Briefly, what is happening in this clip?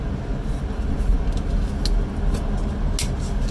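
Sharp metallic snaps and clicks of an old French Ackermann automatic knife's spring and lock as the blade is worked open and shut.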